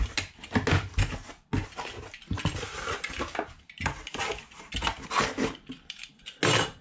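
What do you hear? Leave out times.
Metal hand tools clinking and clattering in irregular short bursts with pauses between them, with a few sharper knocks.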